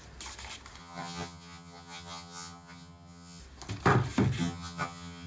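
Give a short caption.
Stretched canvases on wooden frames being handled and flipped through.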